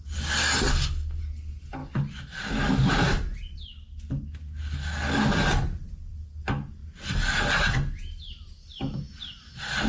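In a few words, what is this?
hand plane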